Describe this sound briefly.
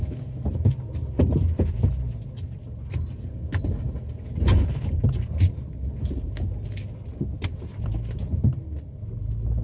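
Off-road vehicle crawling slowly over rocks, heard from inside the cab: a steady low engine and drivetrain rumble, broken by frequent knocks, clunks and rattles from the body and loose gear as the tyres climb over stones.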